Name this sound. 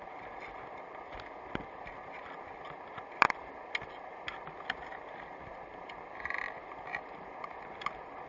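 crab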